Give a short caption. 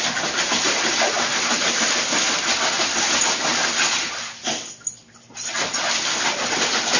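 A pit bull splashing and pawing at the water in a plastic kiddie pool: a steady rush of sloshing, splattering water that breaks off briefly a few times.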